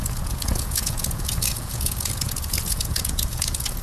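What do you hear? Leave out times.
A fire burning, with a steady low rumble under frequent sharp crackles and pops.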